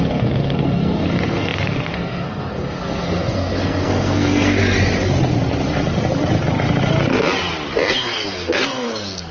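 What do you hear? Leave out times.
Yamaha RX-King single-cylinder two-stroke motorcycle accelerating hard, its engine pitch climbing through the gears.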